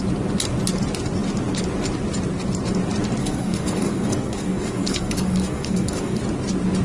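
Light, irregular clicks and taps of a small metal key lock cylinder and its sheet-metal mounting bracket being handled and fitted together by hand, over a steady low hum.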